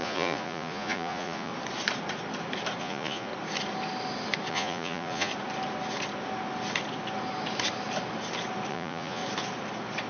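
Stacks of paper trading cards being thumbed through by hand: cards sliding off one another with soft, uneven little clicks and rustles.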